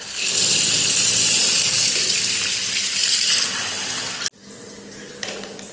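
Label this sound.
water tap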